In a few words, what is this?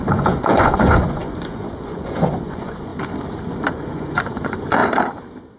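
blind cart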